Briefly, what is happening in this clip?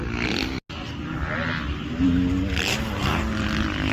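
Motocross bike engine running.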